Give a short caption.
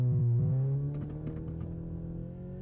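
Car engine accelerating hard, its pitch climbing through each gear and falling back at the gear changes.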